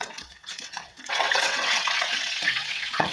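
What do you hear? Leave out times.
Small omena fish deep-frying in hot oil in an aluminium pot while being stirred.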